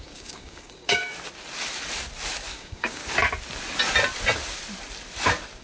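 Rusty scrap steel being dragged and lifted out of dry grass and leaf litter: rustling and scraping, with a ringing metallic clank about a second in and several more knocks of metal after it, a sharp one near the end.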